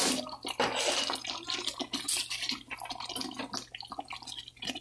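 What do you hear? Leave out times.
Fish curry bubbling in a pan, a dense crackle of small pops.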